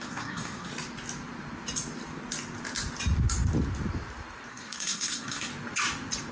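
Eating noises from cracking and peeling prawn shells and sucking small snails (siput sedut) out of their shells by mouth: a scatter of sharp crackles, clicks and sucking slurps, with a short low muffled sound about halfway through.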